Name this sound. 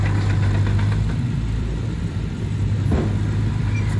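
bulldozer engine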